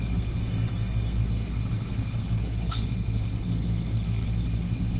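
A steady low mechanical hum, with one sharp click about two and a half seconds in and a fainter click near the end.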